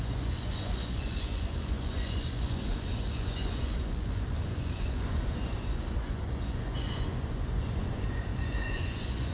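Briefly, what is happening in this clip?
Freight train of autorack cars rolling past in a steady loud rumble, with thin high wheel squeal coming and going throughout.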